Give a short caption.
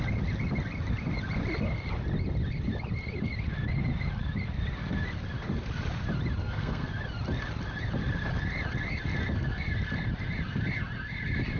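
Wind buffeting the microphone and choppy sea water slapping against a moving kayak's hull.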